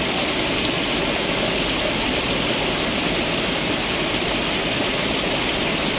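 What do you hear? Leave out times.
Fountain water falling and splashing in a steady, unbroken rush.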